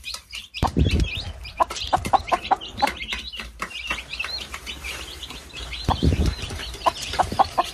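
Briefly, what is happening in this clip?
Baby chicks peeping continuously in rapid high cheeps, while an adult chicken clucks in several runs of quick low clucks. A few dull low thumps come in between.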